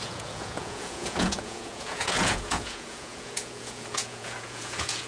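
Scattered light footsteps and knocks of someone walking into an office, with one louder thud and rush of noise about two and a half seconds in from the entrance door swinging shut. A faint steady low hum sets in just after it.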